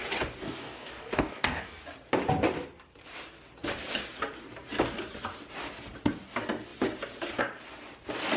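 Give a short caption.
Cardboard product box being handled and opened on a wooden workbench: irregular knocks, scrapes and sliding of cardboard against wood as the inner tray is pulled out.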